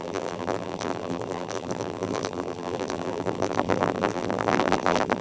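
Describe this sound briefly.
Wind rushing over the camera microphone on a road bicycle riding at about 35 km/h, with the rolling noise of its tyres on the asphalt.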